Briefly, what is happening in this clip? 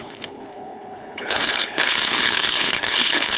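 Flux-core wire-feed welder arcing on sheet-metal body panel.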